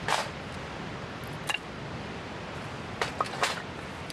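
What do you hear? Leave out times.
Split firewood pieces being set down into a metal fire pit bowl, knocking against the bowl and against each other in a series of irregular sharp clunks, over a steady rush of background noise.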